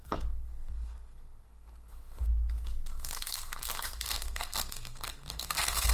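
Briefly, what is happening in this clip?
Foil wrapper of an SP Authentic hockey card pack being torn open and crinkled by hand.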